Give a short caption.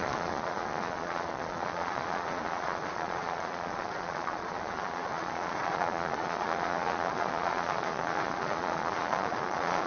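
Steady rain falling on a puddle and wet ground.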